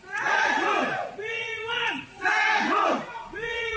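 A crowd of marchers shouting slogans in a call-and-response rhythm. A single voice holds a call, then many voices answer together, about three times over.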